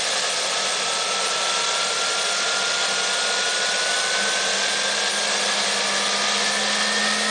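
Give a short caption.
GE LM2500 aeroderivative gas turbine test cell.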